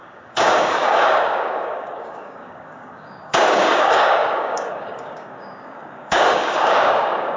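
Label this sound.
pistol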